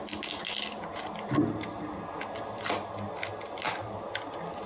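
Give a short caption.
Unboxing handling noises from small craft-supply packages.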